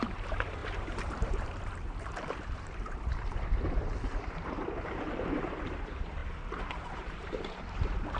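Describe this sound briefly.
Sea water lapping against shore rocks, with wind rumbling on the microphone and a few brief clicks.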